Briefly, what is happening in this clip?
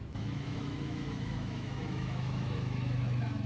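A motor vehicle engine running close by.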